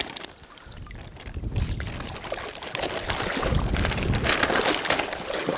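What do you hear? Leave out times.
Seawater splashing and trickling as a gill net is lifted and pulled through it by hand.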